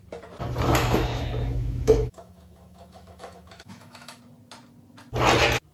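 Screwdriver driving a screw through the back of a wooden cabinet door into a metal pull handle: a run of about a second and a half near the start and a short second run near the end.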